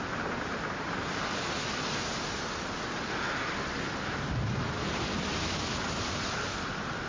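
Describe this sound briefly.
Stormy surf breaking over coastal rocks in a strong wind.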